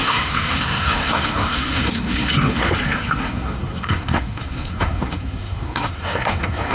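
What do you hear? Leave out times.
Water poured onto a hot metal tray holding freshly cast gold rings, hissing and sizzling as it quenches the metal.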